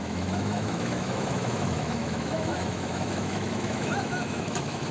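Diesel engine of a Mahindra 275 DI tractor running steadily at low speed, close by, as it tows a tanker trailer.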